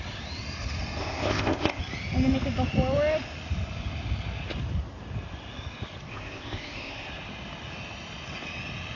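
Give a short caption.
Small electric motor of a toy RC car whining faintly, rising and falling in pitch as it is driven.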